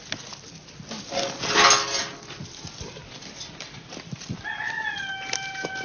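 A rooster crowing: a short crow about one and a half seconds in, then a longer one held at a steady pitch over the last two seconds.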